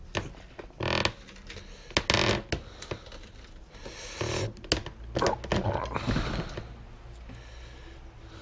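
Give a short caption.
Irregular metallic clicks and clinks of a tool working on a bicycle's bottom bracket.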